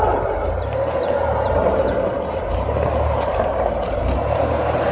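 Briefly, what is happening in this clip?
Land Rover Discovery crawling toward the microphone over a rocky, rutted dirt track in off-road mode, its engine and tyres on stones growing steadily louder.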